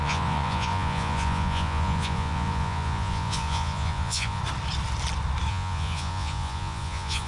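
Steady low rumble with scattered sharp clicks and crackles, the loudest about four seconds in, over a faint steady high tone.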